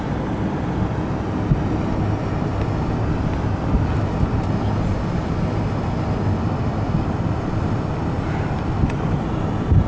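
Steady low rumble with wind buffeting the microphone, with a few stronger gusts near the end.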